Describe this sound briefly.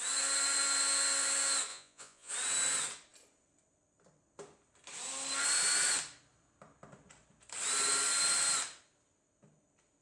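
Cordless drill/driver backing out the screws of an engine's camshaft cover.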